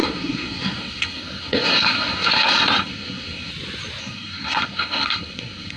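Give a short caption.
Metal clinks and scrapes of a wire-mesh skimmer against a steel wok and a steel plate as fried vadas are lifted out of the oil and tipped onto the plate.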